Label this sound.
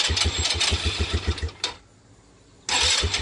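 ATV engine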